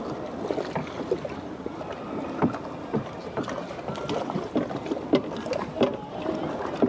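Irregular knocks and clatter of riders and paddles in a loaded canoe against its hull, over a steady background murmur.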